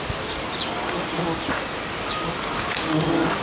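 Bees buzzing faintly around blossom, a low drone that comes and goes and is strongest about two and a half seconds in, with a short sharp tick just before that.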